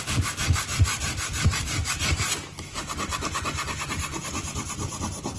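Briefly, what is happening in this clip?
Plastic scraper rubbed rapidly back and forth over the back of a sheet of paper laid on an inked plate, burnishing the paper to transfer the ink for a monoprint.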